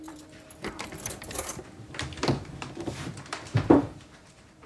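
Rustling and knocking handling noises in a small room, with a heavy thump about three and a half seconds in.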